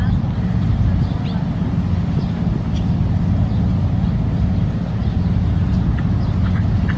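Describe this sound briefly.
Outdoor horse-show arena ambience.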